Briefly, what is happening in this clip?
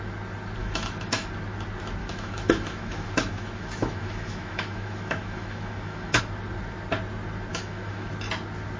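Irregular sharp clicks and knocks of a rolling pin on a stone countertop as fondant is rolled out thin, over a steady low hum.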